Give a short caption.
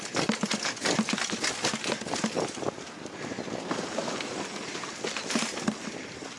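Mountain bike clattering downhill over a rough forest trail: rapid irregular knocks and rattles from tyres hitting roots and rocks and the bike's chain and frame, heard from a helmet-mounted camera.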